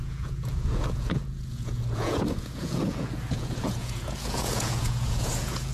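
Footsteps through tall grass and the rustle and scrape of an old carpet remnant being lifted off a junk pile, with sharp knocks about a second and two and a half seconds in, over a steady low hum.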